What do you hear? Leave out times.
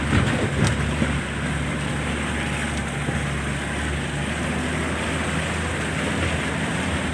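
A vehicle engine running as it drives along a rough dirt road, its low hum stepping up and down in pitch a few times, over steady road noise.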